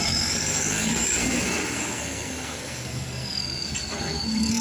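Diesel engine of a Mitsubishi Fuso light truck running at low revs as it rolls slowly off a ferry's steel ramp, with a faint high whine that rises and falls.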